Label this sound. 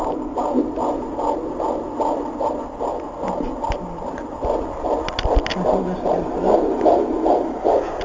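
fetal heartbeat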